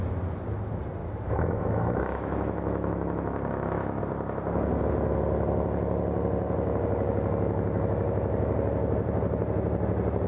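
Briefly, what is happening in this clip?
Tugboat's diesel engine running steadily, a continuous drone whose pitch shifts a little now and then as the boat works through the river ice.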